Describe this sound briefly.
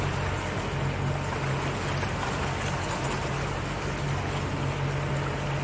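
Small motorboat's outboard motor running steadily with a low hum, under the wash of water along the hull.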